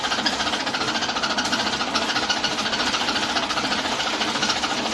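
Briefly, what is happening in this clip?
Hand-cranked 1908 35mm film projector running, its mechanism making a fast, even clatter that holds steady throughout.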